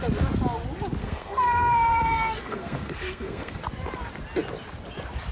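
Street ambience of people talking faintly, with low footstep thumps. About one and a half seconds in comes a single loud, high call held for about a second, falling slightly in pitch.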